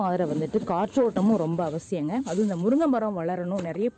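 A person speaking continuously in Tamil, narrating without a pause.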